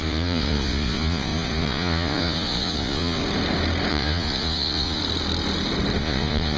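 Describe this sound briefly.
Go-kart engines running on the track: a steady, continuous buzz from several karts at once.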